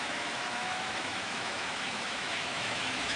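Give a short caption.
OO gauge model train running past on the track.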